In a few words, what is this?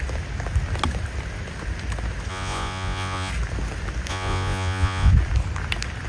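golf club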